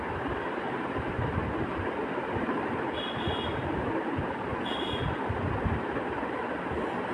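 Loitta (Bombay duck) pieces and masala cooking in a wok, a steady sizzle as the fish starts to release its water into the pan.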